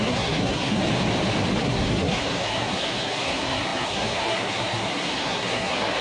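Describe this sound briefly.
A fast, high river rushing over a dam wall, almost knee-deep: a steady, loud roar of water.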